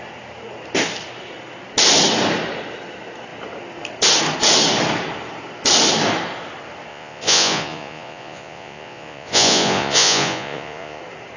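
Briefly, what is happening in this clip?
Gunshots echoing under a covered range roof: about twenty shots at uneven gaps, some in quick runs of two or three, of varying loudness.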